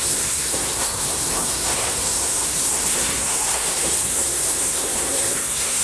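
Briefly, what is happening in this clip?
High-pressure washer lance spraying water onto a truck cab's panels and wheel: a steady, loud hiss, brightest in the high range.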